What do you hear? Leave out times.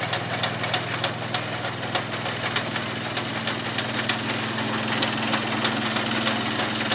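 Kubota 11.5 hp diesel engine of a mini rice combine harvester running steadily under load while the machine cuts and threshes rice, with a fast, fine ticking from the machinery over the engine's hum.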